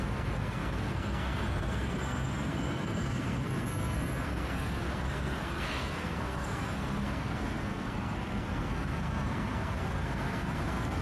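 Steady jet noise from a Boeing 737-800's CFM56 turbofan engines as the airliner flies over, an even rumbling hiss that holds at the same level throughout.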